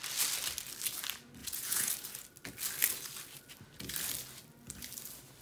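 Clear plastic protective film on a diamond painting canvas crinkling as hands press and smooth it, in irregular crackles that grow quieter near the end.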